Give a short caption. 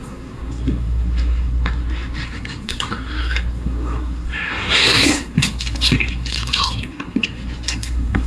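A person eating cup ramen noodles with chopsticks: irregular wet chewing and mouth smacks.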